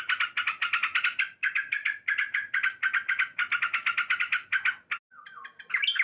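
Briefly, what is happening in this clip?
Female yellow-vented bulbul giving its agitated call, the call used to draw a male, as a rapid chatter of notes.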